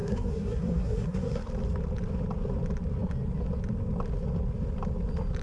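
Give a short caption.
A cyclocross bike rolling over rough off-road ground, with steady wind rumble on the microphone and many small rattles and clicks from the bike.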